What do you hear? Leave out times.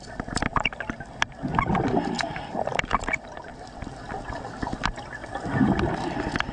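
Underwater sound of a diver breathing out.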